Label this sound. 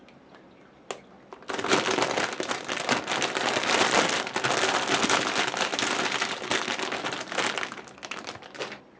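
plastic bag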